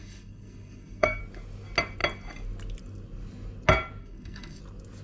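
Glass bowls clinking as raw chicken pieces are moved by hand from one glass bowl into another: four sharp, ringing clinks, about one, one and a half, two and three and a half seconds in, over a steady low hum.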